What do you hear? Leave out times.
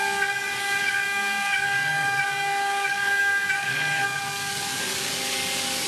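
Cimtech CNC router's spindle running at speed while its bit cuts grooves into a wood board: a steady whine with a hissing cutting noise.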